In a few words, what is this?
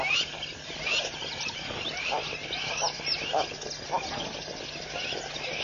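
animal calls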